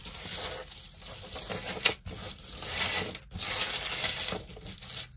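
Pieces of metal jewelry clinking and rattling against each other as they are handled and sorted, with one sharper clink about one and a half seconds in.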